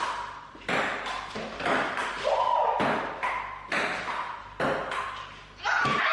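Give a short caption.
Table tennis rally: the plastic ball clicks sharply off the paddles and the table top, shot after shot. Women's voices and exclamations come in between the strikes.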